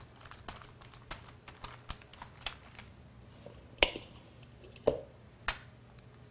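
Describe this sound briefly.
Parchment paper crinkling and rustling under hands pressing and shaping soft burger patties, with many small clicks and taps.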